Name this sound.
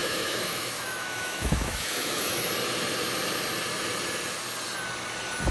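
vacuum cleaner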